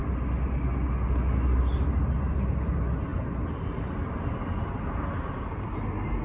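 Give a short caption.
Outdoor ambience.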